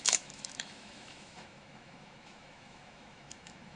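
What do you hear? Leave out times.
Pliers and fingers breaking apart a laptop charger's circuit board and transformer: scattered sharp clicks and snaps of plastic and metal parts at irregular intervals.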